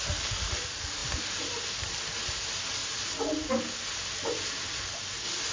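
Grated carrot, spring onion and celery sizzling in hot oil in a granite-coated wok while a spatula stirs them round the pan: a steady sizzling hiss with the soft scrape of stirring.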